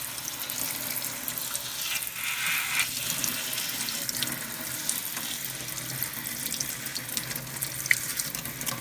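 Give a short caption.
Kitchen faucet spraying water into a stainless steel sink as hands rub and rinse a forearm under the stream.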